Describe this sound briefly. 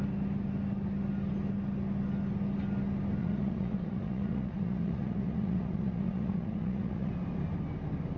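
Wirtgen cold milling machine working on the road surface: a steady diesel engine drone.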